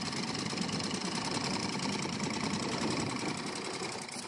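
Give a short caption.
Small Honda four-stroke outboard motor running as the boat moves across the water.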